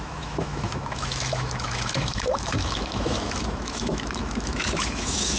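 Hooked crucian carp splashing at the water's surface while it is drawn in and scooped with a landing net: a string of small splashes and sloshes, loudest a little before halfway and again near the end.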